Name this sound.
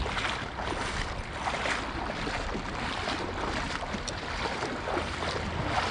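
wading footsteps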